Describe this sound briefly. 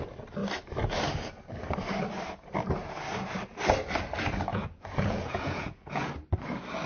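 Cardboard boxes and toy packaging handled by hand on a wooden table: irregular scraping, rubbing and light knocks as the boxes are slid and moved.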